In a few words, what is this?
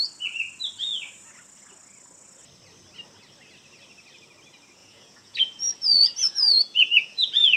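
songbird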